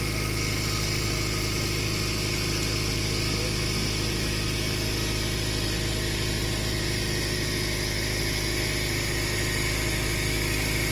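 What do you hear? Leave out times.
A boat's engine running steadily at low trolling speed, an even drone that holds one pitch throughout, with a hiss of water and wind over it.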